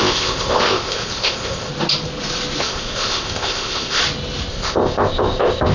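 Tram running slowly along street track, with a steady low rumble and faint hum. There are two sharp clicks about half a second in, and a quick run of about six knocks, roughly five a second, near the end.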